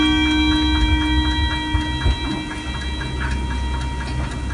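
Weimar Uhren movement of a Lenzkirch-cased wall clock: the ringing of its last strike fades away over the first two seconds, leaving the faint, steady ticking of the movement.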